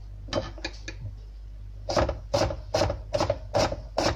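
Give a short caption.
Knife chopping a red bell pepper on a cutting board.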